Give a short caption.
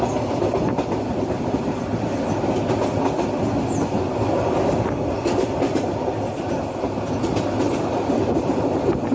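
Passenger train running at speed: a steady rumble of the wheels on the track, with faint clicks from the rail joints.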